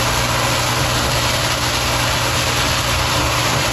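Ground meat and onions frying in a pan: a steady, even sizzle with no distinct knocks.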